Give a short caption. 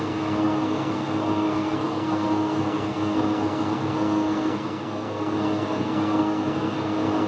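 Metal lathe running slowly at about 60 RPM while a hand reamer in the tailstock drill chuck cuts through an oiled bore.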